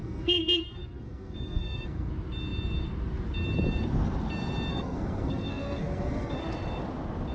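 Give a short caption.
Lift Hero CPD30 80V lithium-ion electric forklift driving.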